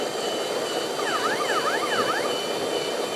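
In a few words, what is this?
hydraulic pump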